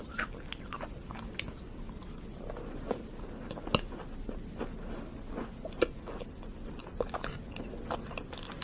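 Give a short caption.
Close-miked chewing of a chocolate-coated ice cream treat: wet mouth sounds with many small irregular clicks and crackles.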